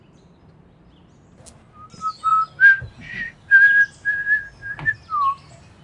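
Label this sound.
whistling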